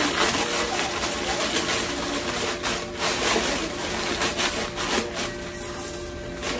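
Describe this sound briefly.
Clear plastic bag holding Frosted Flakes cereal crinkling as it is handled, with the flakes rustling and crackling inside in irregular bursts.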